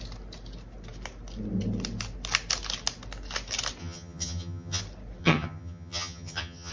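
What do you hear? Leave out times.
Small plastic bags of diamond-painting drills crinkling and being handled, with irregular small clicks and crackles.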